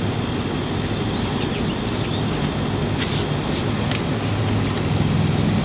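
Outdoor background: scattered short high chirps and ticks, like small birds or insects, over a steady low hum.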